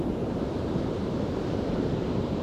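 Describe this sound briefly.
Ocean surf washing and foaming in the shallows, a steady rush, with wind buffeting the microphone.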